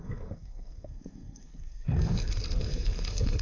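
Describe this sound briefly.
Underwater sound on a coral reef: a dense crackle of fine clicks over a low rumble of moving water.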